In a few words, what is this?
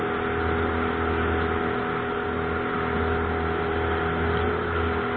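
outboard motor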